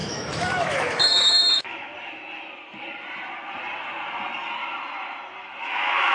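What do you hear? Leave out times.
Live sound of a high school basketball game in a gym: a ball bouncing on the hardwood court amid spectators' voices, echoing in the large hall. The sound changes abruptly several times where separate game clips are cut together.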